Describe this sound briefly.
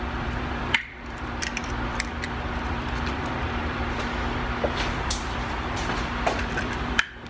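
Steady hum of a fan-like appliance with a faint held tone, under a few light clicks and taps as an egg is separated by hand over a glass bowl.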